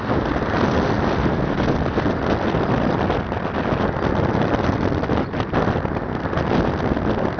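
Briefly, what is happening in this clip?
Steady wind rumble buffeting the microphone of a Mobius action camera mounted on a moving bicycle.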